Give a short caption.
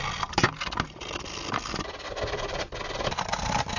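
Sandpaper rubbed by hand along the broken edges of a plastic water tank, a dry scratchy rubbing in short, irregular strokes. It roughens the plastic before the repair.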